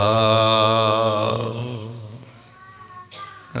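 A voice singing a line of Gurbani kirtan, holding the last note with a wavering pitch for about two seconds before it fades away. The next line starts right at the end. A steady low drone runs underneath.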